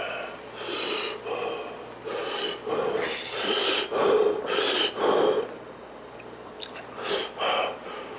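A person eating steaming-hot beef intestine hot pot, blowing and slurping in a run of short breathy bursts, loudest in the middle, with two more near the end.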